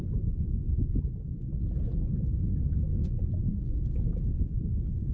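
Wind buffeting the microphone on an open boat: a steady, ragged low rumble, with a few faint ticks above it.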